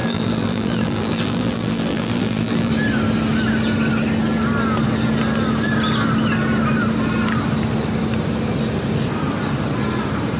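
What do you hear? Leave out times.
Outdoor ambience: small birds chirping in short repeated series.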